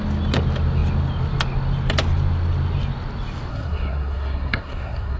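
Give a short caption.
Plastic push-in trim clips snapping into the bumper and grille panels: about six sharp clicks at irregular intervals.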